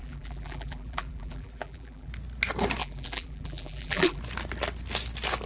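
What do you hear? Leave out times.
Clear plastic shrink-wrap being snipped with small scissors and torn and peeled off a metal Blu-ray case, crackling and crinkling.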